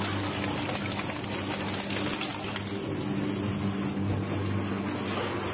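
Crushing machine running: a steady motor hum with a dense rushing noise over it.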